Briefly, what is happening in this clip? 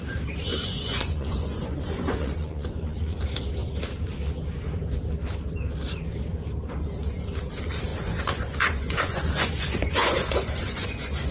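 Black disposable gloves rustled and crinkled by hand on a burlap-covered table.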